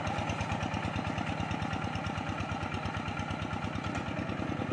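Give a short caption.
Quick G1000 two-wheel hand tractor's single-cylinder diesel engine running steadily under load as it pulls a moldboard plough through a flooded paddy.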